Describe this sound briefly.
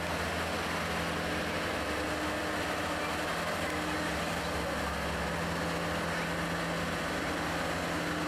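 Heavy diesel engine of road-works machinery running steadily at constant speed.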